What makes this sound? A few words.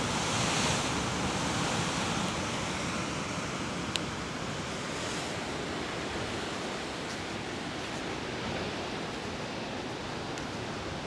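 ocean surf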